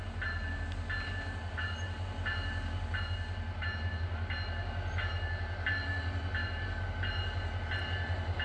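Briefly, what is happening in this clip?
Pair of EMD-based NGT26CW-3 diesel locomotives approaching, the low diesel engine rumble growing steadily louder.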